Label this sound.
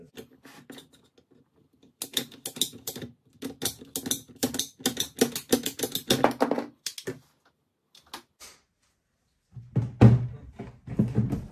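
pipe cutter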